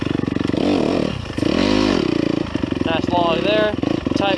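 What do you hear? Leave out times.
Dirt bike engine being ridden hard, its pitch rising and falling again and again as the throttle is opened and shut.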